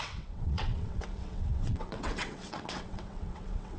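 Footsteps and a few sharp clicks and knocks as a person moves about on a concrete garage floor, over a steady low hum. The loudest click comes just after the start.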